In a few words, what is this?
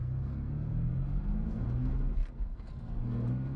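car engine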